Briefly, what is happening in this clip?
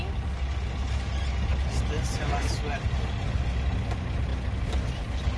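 Cab interior of a truck-based motorhome driving on a gravel road.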